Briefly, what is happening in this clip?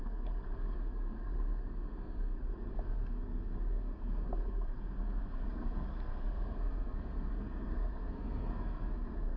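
Off-road vehicle driving on a dirt road: a steady, loud mix of engine, tyre and wind noise with deep rumble, and a few faint clicks.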